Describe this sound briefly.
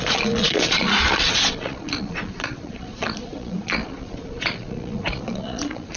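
Biting into and chewing a chunk of cornstarch.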